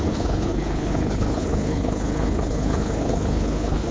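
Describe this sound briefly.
Small go-kart engine running under the onboard camera, its pitch rising and falling as the kart accelerates and lifts through the corners of a lap.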